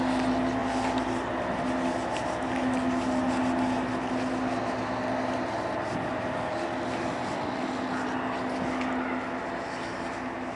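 Car ferry underway, its engines and machinery giving a steady drone with a held low hum over a broad rushing noise, slowly easing off toward the end.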